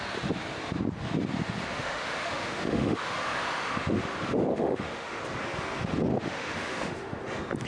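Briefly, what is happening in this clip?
Wind blowing across the camera microphone: a steady rushing noise with irregular low buffeting swells.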